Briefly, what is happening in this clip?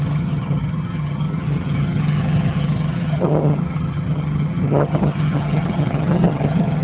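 A small engine idling steadily.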